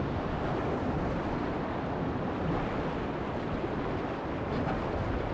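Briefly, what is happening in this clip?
Rushing whitewater of a Class III river rapid, with wind noise on the microphone.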